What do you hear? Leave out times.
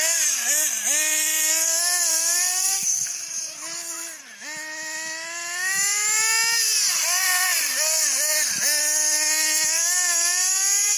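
RD Logic radio-controlled car's .21 two-stroke nitro engine: a high-pitched whine revving up and dropping back again and again as the car is driven, growing louder and fainter as it comes and goes.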